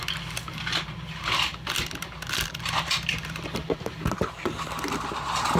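Irregular sharp plastic clicks and scrapes, heard close up, from a Rubik's cube being turned and handled right against the phone's microphone.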